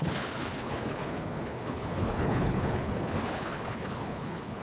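Ocean surf washing in, with a wave swelling and breaking about two seconds in and then easing off. A short sharp thump near the start is the loudest sound.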